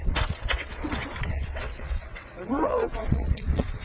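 Pebbles crunching and clacking under bare feet on a shingle beach, in irregular sharp clicks, with wind buffeting the microphone. A man's voice calls out briefly about two and a half seconds in.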